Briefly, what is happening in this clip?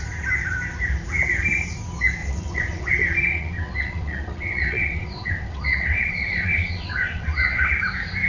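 Forest birds chirping over and over, many short calls in quick succession.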